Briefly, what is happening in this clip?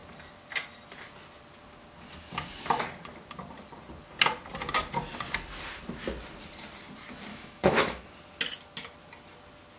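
Metal parts of a Remington Model 740 Woodsmaster's action clicking and scraping as its stiff recoil spring and rod are worked into place by hand. Irregular small clicks and short scrapes.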